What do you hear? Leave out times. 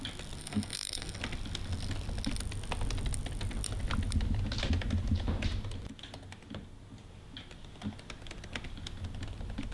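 Typing on a computer keyboard: irregular runs of quick keystroke clicks over a low steady hum.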